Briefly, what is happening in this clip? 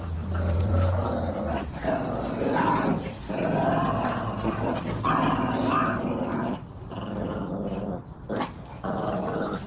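Boston terrier puppies growling continuously while tugging at a chew ring, rising and falling in loudness. It is play growling, not aggression.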